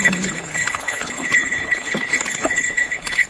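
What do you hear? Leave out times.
Mountain bike rolling fast down a rocky dirt singletrack: a continuous clatter and rattle of the bike and tyres over stones, with wind rushing over the mic and a steady high whine throughout.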